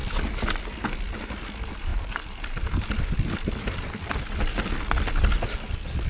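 Mountain bike rolling down a trail: a steady tyre rumble with many scattered rattles and clicks from the bike, and wind buffeting the microphone.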